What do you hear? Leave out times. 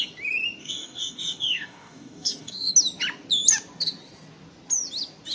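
Oriental magpie-robin (Sumatran kacer) singing: quick, varied whistled phrases of rising and falling slurs and short sharp notes, in several bursts broken by brief pauses.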